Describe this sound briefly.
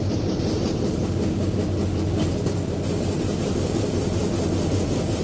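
Steel wheels of a pedal-powered rail bike rolling along railway track: a steady rumble with a few faint clacks, as over rail joints.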